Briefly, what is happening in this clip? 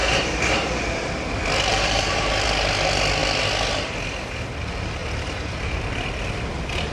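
BR Class 31 diesel locomotive's English Electric engine running as it hauls coaches slowly over pointwork, growing louder as it comes closer. High squeals come and go over it, typical of wheels grinding round the curved track.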